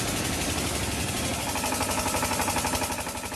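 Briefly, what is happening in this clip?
A motor engine running steadily with a fast, even pulsing.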